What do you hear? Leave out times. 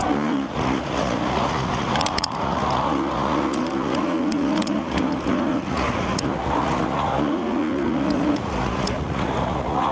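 Onboard sound of a KTM 350 SX-F four-stroke single-cylinder motocross bike racing, its engine revving up and dropping again and again through throttle and gear changes. Scattered sharp clicks ride over it.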